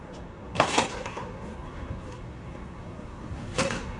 Lexington Ave, New York, NY, USA - Workers shovel snow off the sidewalk
Workers shovel snow off the sidewalk at Lexington Avenue.
United States